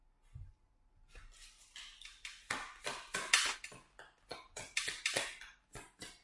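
A tarot deck being shuffled by hand: an irregular run of sharp card slaps and clicks, a few a second, starting about half a second in.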